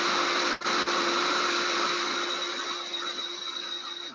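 Small electric blender running, grinding cookies and nuts into crust crumbs: a loud, steady motor whine that cuts out twice briefly about a second in, then drops off and stops just before the end.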